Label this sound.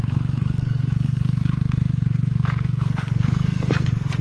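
engine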